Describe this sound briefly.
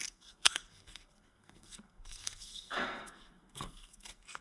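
Scissors snipping kinesio tape in a run of short, faint cuts while rounding the corners of a strip, heard as scattered sharp clicks.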